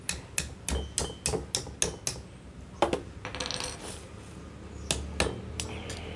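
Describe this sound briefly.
Sharp knocks of a knife and hammer chopping fruit in a mortar bowl.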